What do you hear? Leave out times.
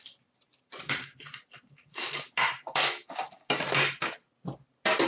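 A cardboard hockey card box and its foil packs handled on a glass countertop: a string of sharp taps, knocks and scuffs as the box is opened and the packs are pulled out and set down on the glass.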